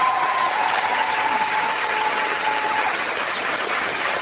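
Audience applauding, the clapping slowly getting quieter.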